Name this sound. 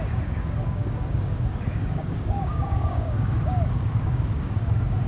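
bird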